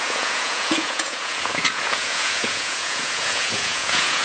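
Katla fish heads frying in hot oil in a large iron kadai: a steady sizzling hiss with scattered pops and crackles.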